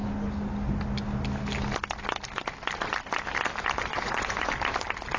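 The last ringing notes of a marching band's mallet percussion die away, then audience applause breaks out about one and a half seconds in, with sharp claps close to the microphone.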